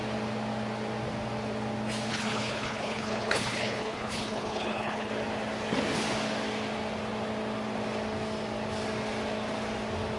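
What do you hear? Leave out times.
A steady, even mechanical hum runs under the rink sounds of inline hockey play. A handful of sharp knocks and clacks, from sticks and puck striking each other or the boards, cut through it.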